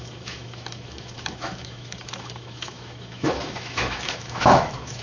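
Guinea pigs chewing raw vegetable pieces, a patter of small crunchy clicks. One sharp, much louder thump comes about three-quarters of the way in.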